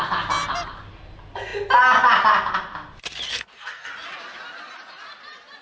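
A man laughing loudly with his head thrown back, in a few loud bursts, then trailing off more quietly after about three and a half seconds.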